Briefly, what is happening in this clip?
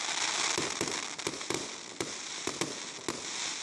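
Aerial firework shells bursting in quick succession: many sharp bangs over a steady hiss.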